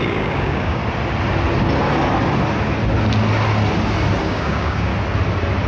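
Steady road traffic noise: a low engine hum under a wash of passing-vehicle and tyre noise.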